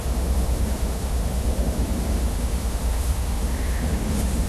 Temse, Belgium - Op Adem
A soundwalk by Jelle Van Nuffel from downtown Temse to Wildfordkaai Temse (Belgium)